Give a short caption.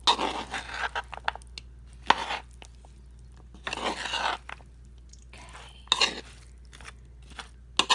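A metal spoon stirring and folding mayonnaise-dressed chicken salad with chopped celery, onion, grapes and pecans in a wooden bowl.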